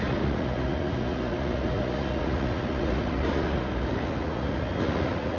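Truck-mounted telescopic crane running at work: a steady mechanical rumble with a faint whine that sets in about half a second in, and a couple of light knocks.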